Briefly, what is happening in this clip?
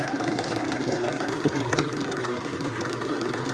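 Drill press's single-phase induction motor running steadily with a low hum, on a newly fitted 6 µF 450 V capacitor; its current reads near normal, a sign that the capacitor fault is cured.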